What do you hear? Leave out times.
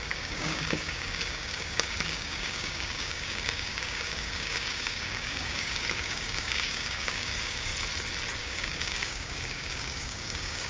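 Bacon frying in a small pan over a brass alcohol burner.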